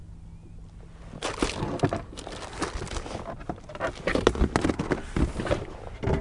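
Rustling, crinkling and knocking handling noises: a dense run of small clicks and rubs that starts about one and a half seconds in after a quieter stretch.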